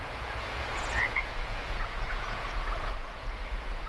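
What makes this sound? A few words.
wind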